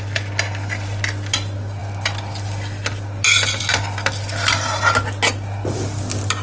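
Metal offset spatula scraping and clicking against a ceramic plate as a strawberry gelatin disc is pushed off it, with scattered light clicks and a louder scrape about three seconds in. A faint steady low hum runs underneath.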